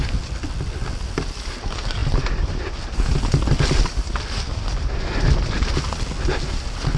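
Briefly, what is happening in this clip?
Mountain bike ridden fast along a dirt single-track trail, heard from a camera mounted on the rider or bike: wind buffeting the microphone, a low rumble of tyres over the ground, and frequent irregular rattles and knocks as the bike goes over bumps.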